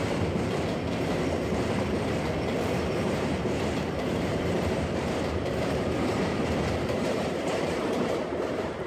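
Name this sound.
subway train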